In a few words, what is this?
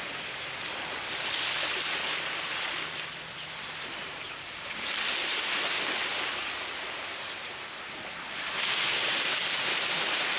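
waves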